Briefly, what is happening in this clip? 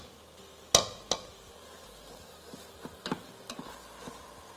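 Ground beef sizzling as it browns in the stainless-steel inner pot of an electric pressure cooker. A silicone spatula scrapes along the pot and knocks against it.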